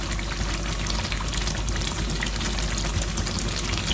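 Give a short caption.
Chicken biryani gravy sizzling steadily in a pan on the stove.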